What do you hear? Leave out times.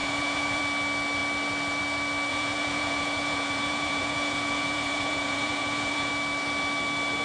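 Hair dryer blowing hot air onto action figures' plastic kick pads to soften them, running steadily with a high whine over the rush of air.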